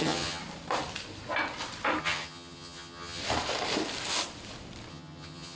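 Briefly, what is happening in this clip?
Clear plastic wrap crinkling and a PC case being handled, in several short bursts of rustling with light knocks.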